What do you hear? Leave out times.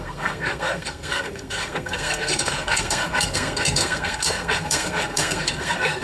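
Wire whisk stirring Alfredo sauce in a small saucepan, its tines ticking and scraping against the pan in a quick, uneven rhythm as shredded parmesan is whisked into the butter and cream.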